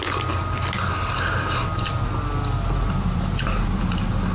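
A person chewing a mouthful of Sweetos, crunchy cinnamon-sugar puffed corn snacks, with the mouth closed: a few faint crunches in about the first second, then quieter chewing.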